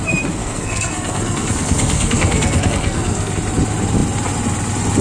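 Motorcycle engine running steadily at low speed, with wind and rough-road noise from riding over an unpaved, broken-up surface.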